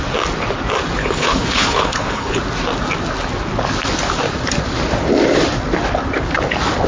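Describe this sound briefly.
A person eating udon noodles with chopsticks: wet clicking and smacking mouth sounds while chewing, and a couple of louder slurps.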